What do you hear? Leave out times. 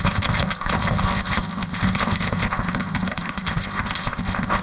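Ride noise from a camera mounted on a mountain bike on a dirt trail: a steady rumble of wind and tyres with frequent rattles and knocks from bumps.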